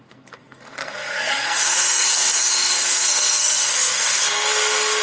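Festool sliding chop saw: a couple of clicks, then the motor spins up with a rising whine and the blade cuts through a softwood noggin with a loud hissing rasp. Near the end the cutting noise stops and the motor note steps up as the blade runs free of the wood.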